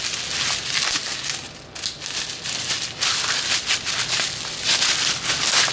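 Bubble wrap and plastic bag packaging crinkling and rustling as it is handled, with scattered small crackles and clicks.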